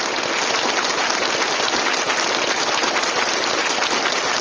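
Audience applauding: steady, dense clapping from a crowd.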